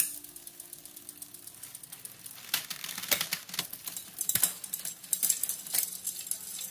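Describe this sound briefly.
Trek 1.2 Alpha road bike's 9-speed Shimano Tiagra drivetrain worked by hand on the stand: chain running over the cassette and chainrings with repeated sharp clicks from gear changes and the freewheel.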